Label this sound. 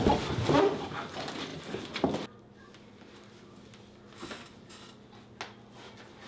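pig noises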